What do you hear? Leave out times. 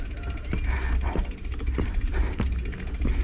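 Bicycle rattling and clicking as it rolls over a rough concrete road, with irregular sharp ticks from its parts and a steady low rumble of wind on the microphone.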